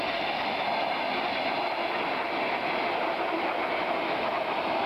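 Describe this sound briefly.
An ER2 electric multiple unit passes close by with steady wheel-and-rail noise and a steady whine.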